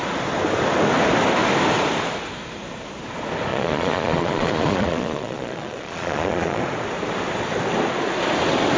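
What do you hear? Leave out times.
Gulf of Mexico waves breaking and washing onto the shore.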